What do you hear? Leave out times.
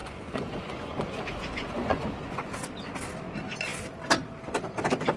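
Irregular small knocks and clicks of a plastic bottle, a paint tin and a small cup being handled and set down on a concrete slab.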